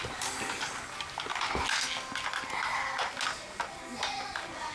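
Plastic toy cars and trucks clacking and knocking against each other as they are handled and set in a row on the floor: irregular clicks, with one sharper knock about two seconds in.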